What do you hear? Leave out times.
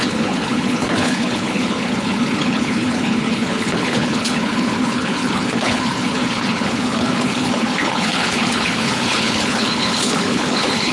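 Deep-fryer oil bubbling and hissing steadily over a constant low hum, with a few sharp clicks of metal on metal.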